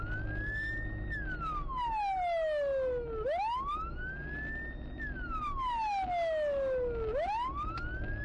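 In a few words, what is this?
siren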